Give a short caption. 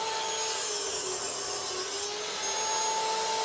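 Metabo sliding miter saw motor running steadily with its blade taking repeated short cuts into wooden slats.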